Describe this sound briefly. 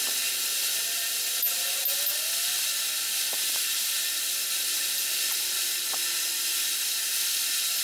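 Steady hiss throughout, with a few light clicks and taps as a micrometer is handled against a crankshaft's main journals.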